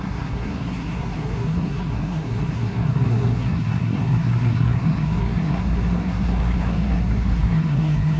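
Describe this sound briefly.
Heavy pickup truck's engine running steadily while towing a loaded gooseneck trailer.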